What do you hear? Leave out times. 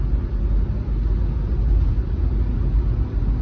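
Car driving: a steady low rumble of engine and tyres on the road.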